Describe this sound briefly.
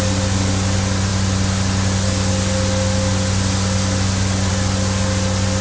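Screed pump running steadily while liquid floor screed is pumped through the delivery hose: a constant low hum with a few steady tones that do not change.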